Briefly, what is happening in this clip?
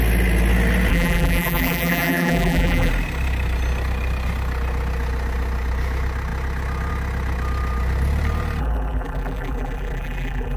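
A heavy vehicle's engine running steadily during apple-bin loading.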